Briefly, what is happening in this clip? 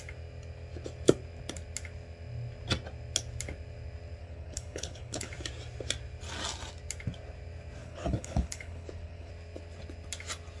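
A small paperboard cosmetics box being cut open and handled: irregular light clicks, taps and short cardboard rustles as its seal is cut and its flaps are pried open.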